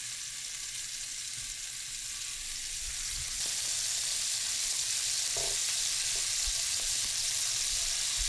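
Ground-beef meatballs frying in hot oil in a skillet: a steady sizzle that grows louder about three and a half seconds in, with a few faint knocks.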